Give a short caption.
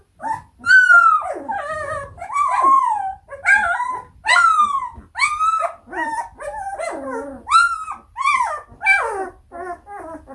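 Litter of young puppies whimpering and squealing.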